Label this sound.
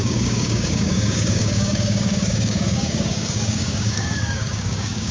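engine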